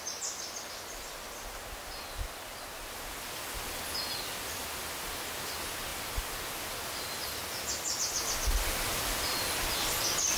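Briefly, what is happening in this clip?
Steady rushing of whitewater river rapids tumbling over rocks, slowly growing louder, with small birds chirping and twittering above it. A few brief low thumps.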